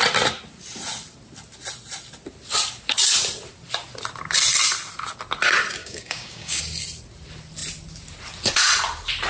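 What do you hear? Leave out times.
Hands handling plastic toy containers and a plastic bottle: scattered clicks, knocks and rattles as lids are worked and the containers are handled, with short rustling bursts as glitter and sequins are shaken out.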